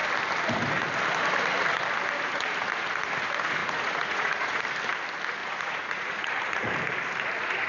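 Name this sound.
audience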